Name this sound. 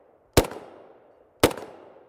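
rifle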